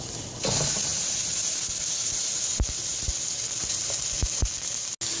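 Thick New York strip steak searing in hot oil in a stainless steel wok: it starts sizzling sharply about half a second in as it meets the oil, then sizzles steadily, with a few dull knocks and a brief cut-out near the end.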